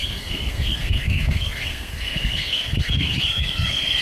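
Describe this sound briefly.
A large flock of wild cockatiels calling together in a dense, continuous chatter over a low rumble.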